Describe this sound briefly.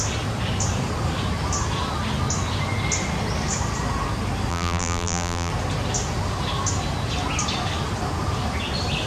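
Outdoor ambience of birds chirping.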